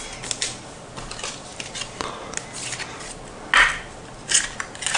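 Trading cards being handled: faint sliding with light ticks, and one sharp click a little past halfway.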